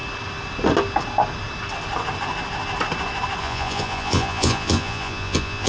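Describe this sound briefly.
A handful of sharp metal knocks.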